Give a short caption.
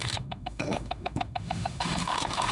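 A claw hammer strikes a plastic toy walkie-talkie on concrete paving, giving several sharp blows.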